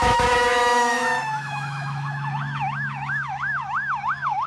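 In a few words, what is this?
siren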